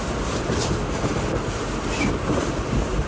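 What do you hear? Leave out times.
Quilted comforter rustling as it is unfolded and spread out by hand, with soft, irregular swishes of fabric over a steady background hiss.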